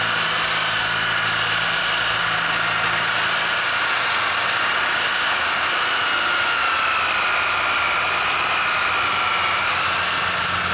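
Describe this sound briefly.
Electric buffer running steadily, its motor whine dipping and wavering in pitch as the pad is pressed against the bare aluminum grill shell to polish it.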